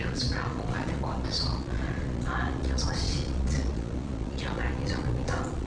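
A young woman whispering, soft breathy speech.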